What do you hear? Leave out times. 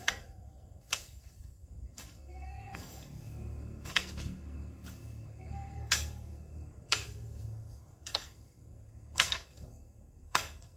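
Long-handled garden hoe chopping into weedy ground.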